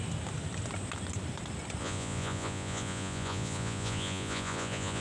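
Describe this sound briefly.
Scattered water drops tapping singly and irregularly on a tent's fabric over quiet forest ambience, with patches of faint high chirping now and then.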